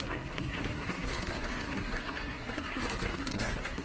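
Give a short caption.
Mountain bike riding over a rough dirt and stone singletrack: tyres rolling on the gravel, with frequent rattles and knocks from the bike, under steady wind noise on the microphone.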